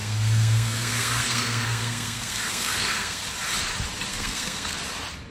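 A wheel being washed: a steady hiss of spray and scrubbing over a low motor hum that fades out about two seconds in.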